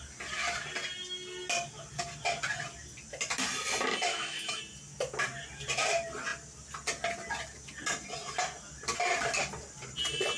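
Aluminium pots, a lid and a ladle clinking and knocking as food is handled and stirred: scattered sharp clinks, a few with a brief metallic ring.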